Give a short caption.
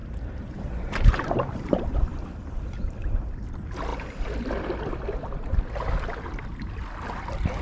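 Kayak paddle strokes in creek water from an Advanced Elements AirFusion EVO inflatable kayak: irregular dips, splashes and drips.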